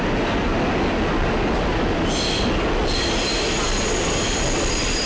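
Subway car running, heard from inside the car: a steady rumble of wheels on track. A little over two seconds in, high metallic wheel squeal sets in and holds as a steady shrill whine.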